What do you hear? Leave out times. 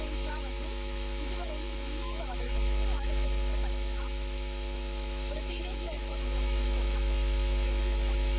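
Steady electrical mains hum.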